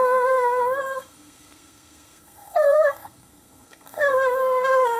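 Small Pomchi (Pomeranian–Chihuahua mix) dog giving high, drawn-out whining calls: a long one at the start, a short one a little before three seconds in, and another long one near the end.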